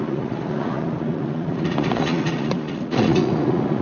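Steady hum inside a vehicle cab, the kind of sound a van makes with its engine idling. About three seconds in, this changes suddenly to a slightly louder steady hum with a single held tone.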